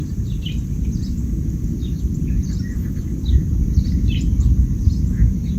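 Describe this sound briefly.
Outdoor ambience.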